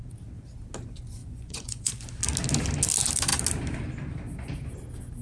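Plastic beads clicking and clacking together as a beaded necklace is picked up and handled, with a sharp tap about two seconds in as the polish tube is set down on the table. A cotton swab then rubs softly on a bead.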